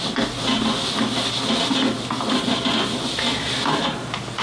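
Whiteboard being wiped clean with an eraser in repeated short rubbing strokes, with a few light clicks.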